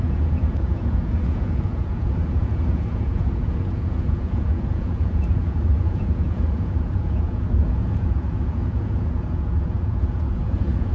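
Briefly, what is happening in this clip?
Steady low rumble of a camper van driving at highway speed, heard from inside the cabin: tyre and engine noise with no change in pace. One short bump sounds late on.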